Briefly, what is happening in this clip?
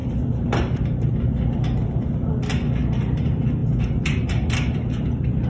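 Several sharp clicks and knocks as the wall-mounted oxygen and air flowmeters are handled and adjusted for a high-flow oxygen setup, over a steady low rumble.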